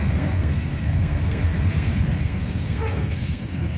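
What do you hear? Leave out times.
Freight train passing.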